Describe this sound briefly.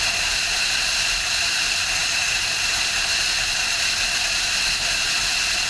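Sportbike engine running at a steady cruising speed, with a steady rush of wind noise on the microphone.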